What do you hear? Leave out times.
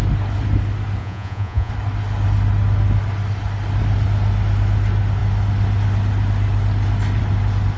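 Bus diesel engine running at low speed with a steady low drone.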